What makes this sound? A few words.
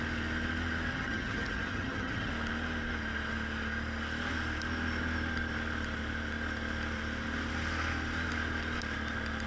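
ATV engine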